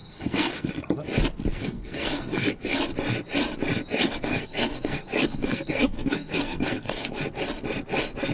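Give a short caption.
Kitchen knife cutting garlic on a cutting board: a few separate cuts.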